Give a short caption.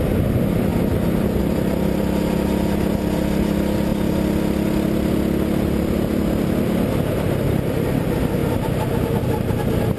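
Go-kart engine heard from on board while lapping.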